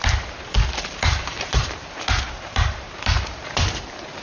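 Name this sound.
hatchet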